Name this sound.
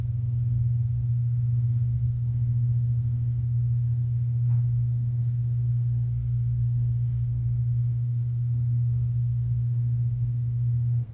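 hum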